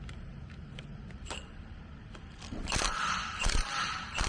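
The pinion flange of a Honda S2000 differential being turned by hand in its housing, stiff with the drag of the freshly fitted pinion seal, with a few light clicks. About two and a half seconds in come several loud metallic clanks and scrapes.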